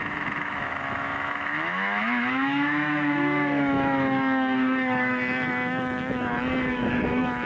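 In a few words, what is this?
snowmobile engine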